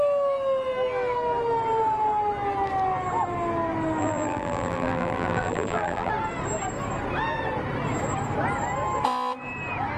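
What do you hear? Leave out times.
Fire truck sirens.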